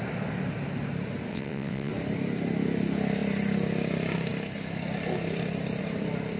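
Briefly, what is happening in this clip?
Steady low drone of an engine running.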